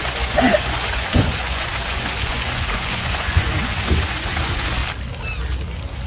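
Steady hiss of rain, with a few faint short calls in it. Near the end the rain sound cuts off abruptly and gulls start calling in short, rising-and-falling cries.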